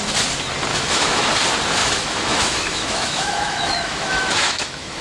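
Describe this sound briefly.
Steady rushing noise of a taxiing Airbus A320 jet airliner mixed with wind buffeting the microphone in repeated gusts.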